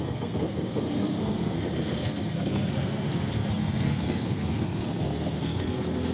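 Aeon quad bike (ATV) engine running steadily at low revs as the quad pulls away across soft sand.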